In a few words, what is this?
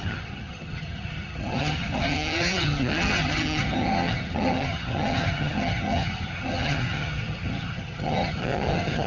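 dirt bike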